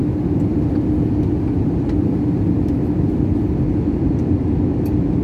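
Airliner cabin noise in flight, heard inside the cabin by the window: the turbofan engines and rushing air make a steady low drone with a constant hum through it.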